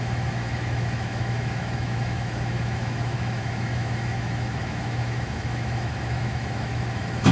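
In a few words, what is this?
hum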